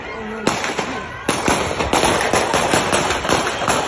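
Police pistol gunfire recorded on a phone: a single shot about a second in, then a rapid string of shots at about four or five a second, each echoing briefly.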